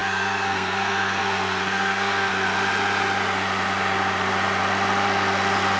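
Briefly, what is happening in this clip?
Deutz-Fahr M620 tractor engine running at a steady pitch under load while pulling a plough, a constant hum that grows steadily louder as the tractor comes closer.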